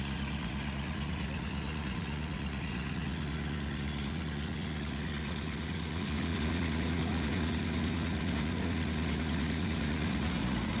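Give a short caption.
Toyota 80 Series Land Cruiser winch truck's engine running under load, its speed rising and falling in steps and growing louder.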